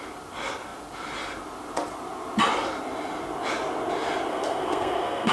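A man breathing hard through push-ups near the end of a set of 100, with short forceful breaths out about once a repetition; twice the breath out comes with a short grunt. The effort of a tired body late in the set. A faint steady hum comes up in the background about two-thirds of the way through.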